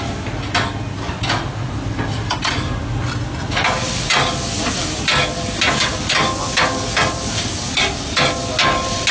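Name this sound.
chopping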